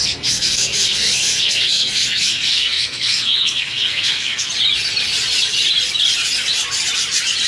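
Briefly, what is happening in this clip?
A large colony of budgerigars chattering and chirping together.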